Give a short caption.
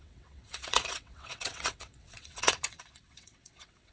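Makeup brushes and small items being rummaged through in a container: faint, scattered clicks and rustles.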